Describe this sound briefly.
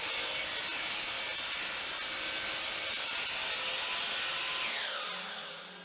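DeWalt sliding compound miter saw (chop saw) starting up and running steadily while its blade cuts wood.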